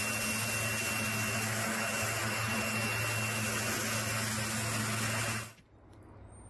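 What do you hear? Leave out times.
Karcher K2 electric pressure washer running steadily with its dirt blaster rotary lance, the pump's steady hum under the loud hiss of the high-pressure jet hitting the paving slab.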